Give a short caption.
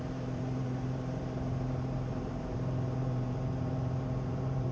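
Slick 540 aerobatic aircraft's Lycoming flat-six engine and propeller running at high power, heard from inside the cockpit with air rushing past.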